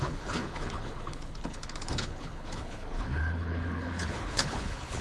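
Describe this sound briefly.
Wind buffeting the microphone and water rushing along the hull of a small fishing boat under way, with knocks and bumps throughout.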